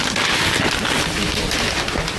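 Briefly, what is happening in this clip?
Wrapping paper on a small present crinkling and rustling in irregular bursts as a dog noses and pulls at it.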